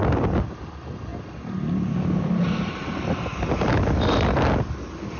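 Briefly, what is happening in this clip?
Wind buffeting the microphone of a phone held up on a moving scooter, with road and engine noise beneath.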